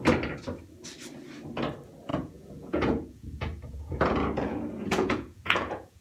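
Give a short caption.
Pool balls in play on a bar-box pool table: sharp clicks of cue tip and ball-on-ball contacts and knocks off the cushions, with pocketed balls dropping and rolling through the table's enclosed ball return in thuds and a low rumble.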